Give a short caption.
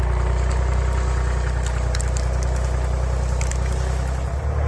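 John Deere 3033R compact tractor's three-cylinder diesel engine running under changing load as its front grapple grabs and drags a fallen pine tree through brush, with scattered cracks and snaps of branches.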